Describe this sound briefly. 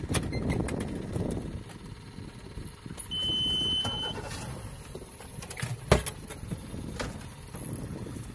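Fishing boat's engine running at idle with a steady low hum, under rumbling wind and water noise.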